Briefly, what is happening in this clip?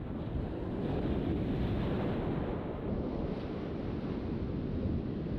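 Ocean surf breaking and washing up a sandy beach, with wind buffeting the microphone.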